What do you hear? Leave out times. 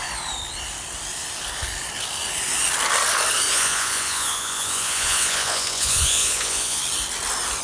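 Electric RC car's motor and gearbox whining as it is driven hard, the whine sweeping up and down in pitch as the throttle is punched and released, swelling loudest several times as the car passes.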